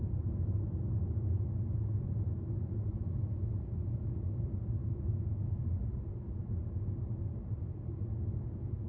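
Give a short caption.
Steady low rumble of a car driving at motorway speed, heard from inside the cabin: tyre and engine noise.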